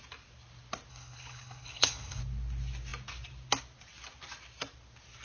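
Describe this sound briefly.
Tarot cards being dealt out onto a table one after another: soft irregular taps and slaps of the cards.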